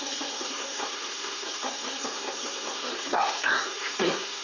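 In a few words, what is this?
water tap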